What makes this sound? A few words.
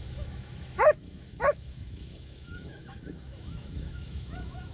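dog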